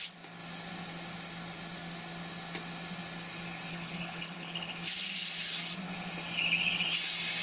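CNC mill spindle humming steadily while its cutting tool works in the gas block pin hole, with bursts of loud hiss at the start, about four and a half seconds in and again near the end. Just before the last hiss the tool briefly screeches, a sign that the cut needs more oil.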